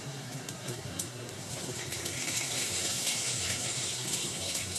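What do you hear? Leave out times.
Whole spice seeds sizzling and crackling in hot oil in a wok.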